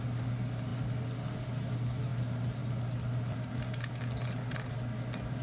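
Steady low mechanical hum of kitchen equipment, with a few faint light ticks about two thirds of the way through as whole spices drop into a steel pan.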